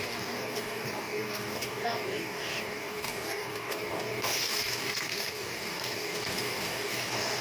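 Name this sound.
stir-frying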